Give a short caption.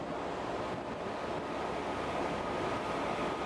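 Wind blowing across the microphone on a moving ferry's open deck over the steady rush of sea water, with a faint, steady high-pitched whine throughout.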